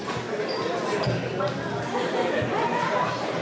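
Voices of people chatting in a large, echoing hall, with a few brief high clinks of tableware about half a second in.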